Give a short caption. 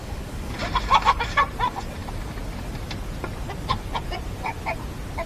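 Chicken clucking.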